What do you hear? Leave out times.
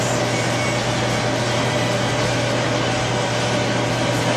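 A steady mechanical hum with a low drone and an even hiss over it, unchanging in level.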